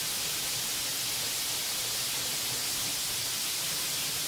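Loud, steady wash of noise from a dense crowd, with no distinct voices or beats standing out.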